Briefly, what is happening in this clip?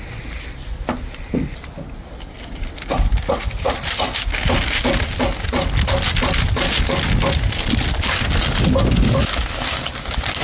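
A chef's knife cutting through a slow-cooked beef shank on paper, faint light ticks and scrapes.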